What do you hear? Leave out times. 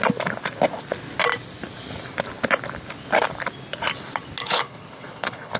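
Metal spoon stirring and beating a thick egg batter in a plastic bowl.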